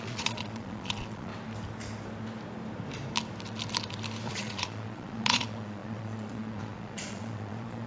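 Plastic buttons clicking against each other as fingers rummage through a paper cup of them: scattered sharp clicks, with a small cluster about five seconds in. A steady low hum runs underneath.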